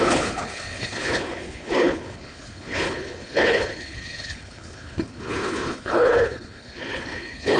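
A person breathing hard close to the microphone: a string of faint, uneven puffs of breath, roughly a second apart, out of breath after running.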